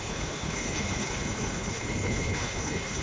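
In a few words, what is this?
hum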